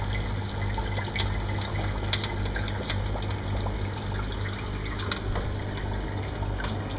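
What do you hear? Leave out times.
Aquarium aeration: water bubbling and trickling with small scattered pops, over a steady low hum.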